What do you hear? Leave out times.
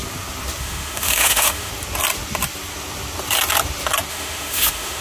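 Steel brick trowel scraping along a fresh course of bricks, cutting off the excess mortar squeezed out of the joints: about seven short, sharp scrapes.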